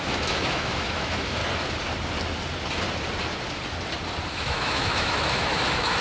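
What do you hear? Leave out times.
Steady rain falling, with scattered sharp drops ticking on a nearby surface.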